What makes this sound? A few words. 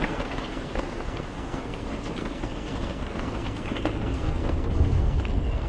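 wind noise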